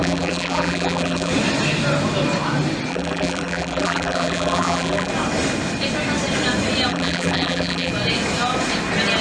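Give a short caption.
A moving train: the CRRC Ziyang CDD6A1 diesel-electric locomotive running and wheels rolling on metre-gauge track, a steady running noise with no breaks.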